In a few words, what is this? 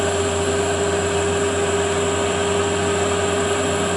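truck engine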